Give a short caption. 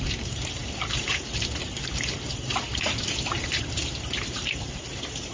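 Water trickling and dripping, with many scattered light knocks and clinks. A short bird call comes late on.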